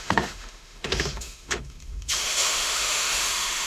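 A few knocks and clicks of a utensil against the pan, then a little over two seconds in, crêpe batter hits the hot pan and starts sizzling steadily.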